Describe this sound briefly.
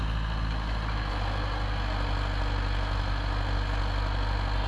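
Swaraj XM tractor's diesel engine running steadily, hauling a fully loaded sand trolley through soft sand.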